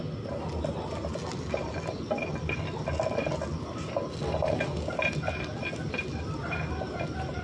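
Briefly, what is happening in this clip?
Spatula stirring whole shallots, garlic cloves and star anise around a non-stick frying pan, with irregular clicks and knocks as the spatula and the pieces hit the pan.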